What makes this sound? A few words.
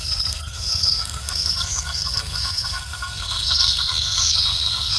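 cricket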